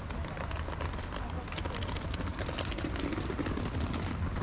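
City street ambience: a steady low rumble of traffic under the chatter of passers-by, with footsteps.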